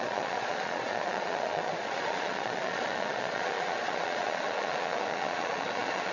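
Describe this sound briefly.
A passenger train running over the rails, heard from inside the rear end of its last coach: a steady rushing rolling noise with no distinct clicking rhythm.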